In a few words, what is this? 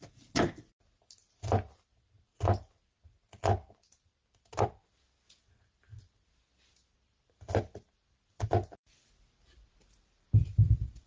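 knife chopping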